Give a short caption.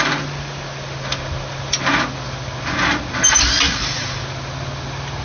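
Scattered clicks and small metal rattles as wires and parts are handled at the engine over a steady low hum.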